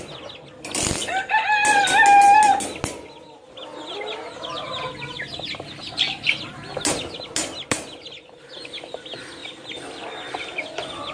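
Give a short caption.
Polish chicken chicks cheeping.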